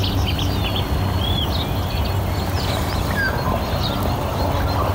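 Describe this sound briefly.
Morning birdsong: many small birds chirping and trilling in short, high calls.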